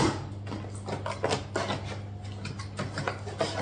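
Cardboard retail box being opened by hand: a sharp knock just after the start, then scattered light scrapes and clicks as the flaps are pulled open, over a steady low hum.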